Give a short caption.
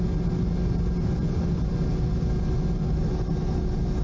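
Inside the cabin of a Boeing 717, its rear-mounted Rolls-Royce BR715 turbofans running at low power while the jet taxis. The sound is a loud, steady low hum with a thin high whine that slowly rises in pitch.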